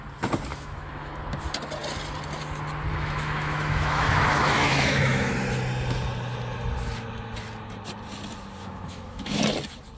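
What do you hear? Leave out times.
A vehicle passing on the road.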